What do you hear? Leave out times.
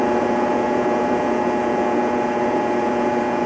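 Steady, unchanging hum of several held tones over a soft hiss.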